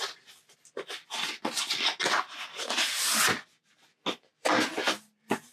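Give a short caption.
Packaging of a makeup palette being handled and opened.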